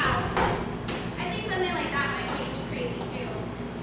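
Actors' voices speaking on a stage, picked up from the audience, with a few short sharp sounds in the first second and a steady low hum underneath.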